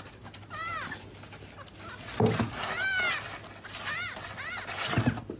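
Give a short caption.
Young kittens mewing: a run of short, high mews that rise and fall in pitch.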